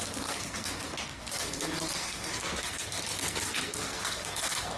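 Plastic candy wrapper being opened and crinkled by hand, a dense run of crackles.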